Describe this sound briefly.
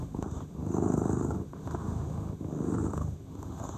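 Domestic cat purring steadily.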